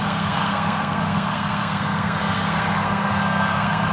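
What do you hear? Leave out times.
Claas Lexion 770 TT tracked combine harvester running under load while cutting wheat. Its engine and threshing machinery make a steady drone with a constant high whine, growing slowly louder as the machine comes closer.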